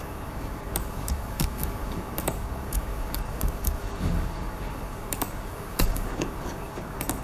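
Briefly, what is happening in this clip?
Typing on a computer keyboard: scattered, irregular keystrokes over a steady low background hum.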